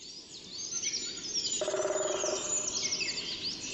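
Several small songbirds chirping and singing together in many quick high notes, fading in at the start. About two seconds in, a lower, held sound joins for about a second.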